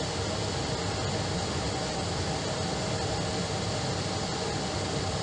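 Airbus airliner's jet engines running steadily at idle, heard from the cockpit as an even hum and hiss while the aircraft holds on the runway.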